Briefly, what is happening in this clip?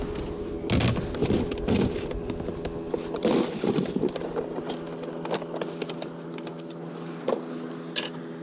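Plastic tackle boxes being opened and rummaged.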